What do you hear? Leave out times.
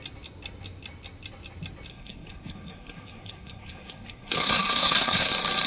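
Antique French carriage clock ticking quickly and faintly.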